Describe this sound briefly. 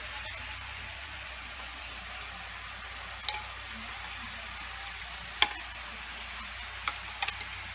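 Chuck roasts with onions and banana peppers sizzling steadily in a hot frying pan.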